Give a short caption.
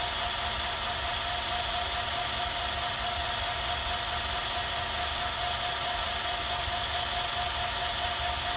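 Film projector running: a steady mechanical whir and low clatter with a constant hum.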